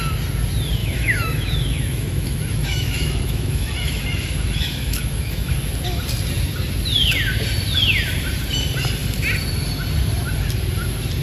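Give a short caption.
Outdoor ambience: a steady low rumble with a steady high hiss, and two groups of high animal calls that each sweep quickly downward in pitch.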